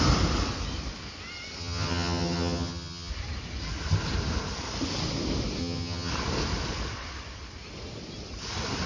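Small sea waves breaking and washing up a pebble beach. The surf hiss swells and fades with each wave.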